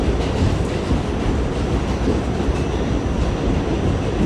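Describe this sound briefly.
R46 subway car running at speed on the A train, heard from inside the car: a steady low running noise of wheels on rails, with irregular short knocks as the wheels pass rail joints.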